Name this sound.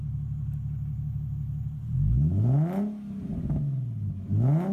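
car exhaust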